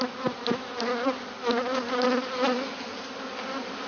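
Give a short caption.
A swarm of honeybees buzzing steadily.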